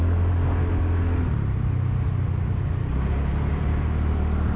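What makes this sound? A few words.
motorcycle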